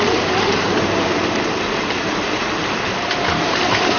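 Water pouring down a pool water slide and splashing into the pool, a steady rush.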